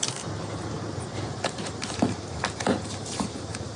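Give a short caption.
Plastic piping bag crinkling and rustling as cake batter is squeezed into paper cupcake liners in a muffin tin.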